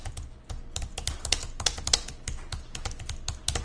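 Computer keyboard keys tapped in quick, uneven succession as a line of text is typed.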